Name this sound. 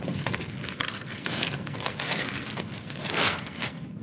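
newspaper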